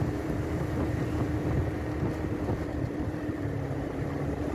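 A motorcycle engine running at a steady cruising speed, heard from the rider's seat, with road noise underneath and one steady engine note.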